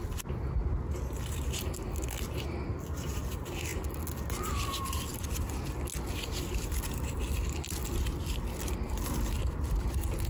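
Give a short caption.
Basil leaves and stems rustling and snapping as they are picked by hand: scattered small clicks and crackles over a steady low rumble.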